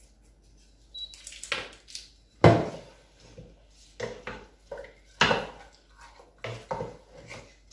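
Wooden spoon stirring pieces of mackerel in a stainless steel pot, knocking against the pot in irregular clacks, the loudest about two and a half seconds in.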